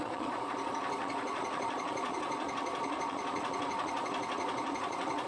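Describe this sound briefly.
Hotpoint Ultima WT960 washing machine's drum motor starting up and spinning, with a whine that rises slowly in pitch and grows louder as the drum speeds up on a fast spin. The small load of trousers is spun unbalanced, without the usual balancing.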